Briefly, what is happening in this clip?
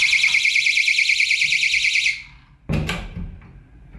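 A couple of door knocks.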